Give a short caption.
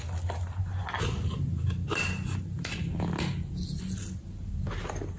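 Hands handling and opening small plastic character-shaped cases filled with sequins and beads, giving irregular clicks, knocks and rustles.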